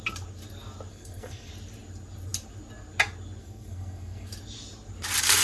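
Light kitchen clatter: a few scattered sharp clicks and taps over a steady low hum, with a short burst of hiss near the end.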